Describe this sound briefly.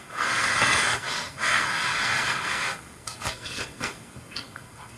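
Eating spaghetti with chopsticks.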